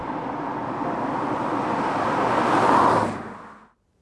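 A MINI John Cooper Works with a turbocharged 2.0-litre four-cylinder engine driving up and passing close by, its engine and tyre noise building to its loudest about three seconds in, then dying away quickly.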